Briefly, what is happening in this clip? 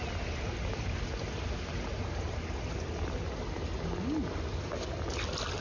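Pool water trickling and lapping over a low steady rumble.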